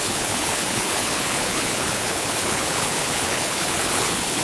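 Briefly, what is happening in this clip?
Mountain waterfall, white water cascading over boulders, giving a loud, steady rush of water.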